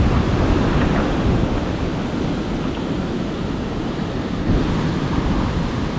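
Waves washing onto the shore, with wind buffeting the microphone; the wash swells a little about four and a half seconds in.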